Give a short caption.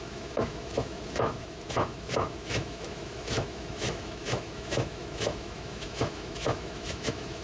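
Knife chopping on a cutting board: a few scattered knocks.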